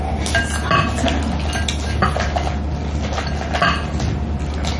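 Boiled crawfish shells clicking and knocking against a glass bowl as fingers pick through them. There are a few scattered knocks, the sharpest about a second in and again near the four-second mark.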